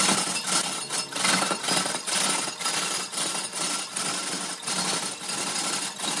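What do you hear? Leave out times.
A turning tool cutting red incense wood spinning on a large wood lathe: a continuous scraping hiss full of quick knocks.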